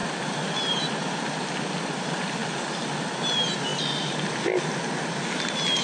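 Steady breeze on the microphone, with a few faint, short, high chirps and one brief louder animal call about three-quarters of the way through.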